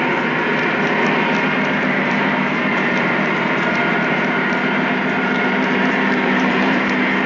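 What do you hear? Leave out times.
Lionel O-gauge freight train running steadily: the onboard diesel engine sound of the Legacy Union Pacific ES44 locomotives drones at a steady pitch over the rumble of the cars' metal wheels on the track.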